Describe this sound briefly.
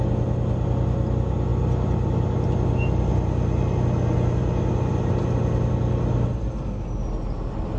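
Heavy truck's diesel engine running steadily as the semi pulls slowly through a yard, heard from inside the cab.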